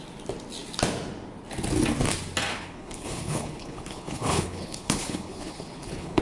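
Clear packing tape being peeled and ripped off a cardboard box in several noisy pulls, with a few sharp knocks as the box is handled.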